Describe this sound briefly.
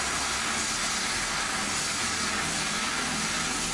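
Oxy-fuel cutting torch hissing steadily as it cuts through a steel plate.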